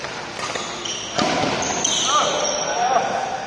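Badminton play: sharp cracks of rackets striking the shuttlecock, the loudest about one and a half seconds in, and short high squeaks of court shoes on the floor, with voices in the background.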